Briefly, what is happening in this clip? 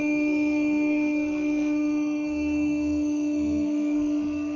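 C&M downstroke cardboard baler's electric motor and hydraulic pump start abruptly after a few light clicks and run a cycle with a steady hum and whine.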